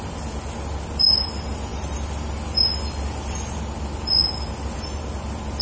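Band sawmill machinery running with a steady low hum, and a high, metallic ringing tone that comes back about every second and a half.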